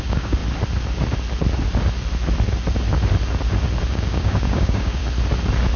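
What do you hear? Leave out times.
Steady hiss and low hum of an old film soundtrack, with frequent crackles and pops scattered throughout and no dialogue.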